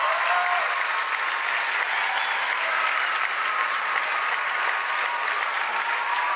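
Audience applauding, a dense clatter of clapping, with high, drawn-out cheers and whoops held over it.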